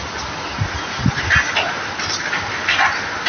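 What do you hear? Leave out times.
Kittens tussling on a fabric blanket.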